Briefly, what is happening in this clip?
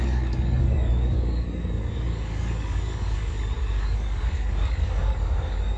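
Cummins N14 straight-six diesel of a loaded International truck running under load.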